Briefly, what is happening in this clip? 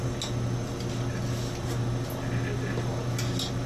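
Steady low hum of running lab equipment, with a few light metallic clicks and ticks from the small screws, hex ball driver and metal plate fitting being handled.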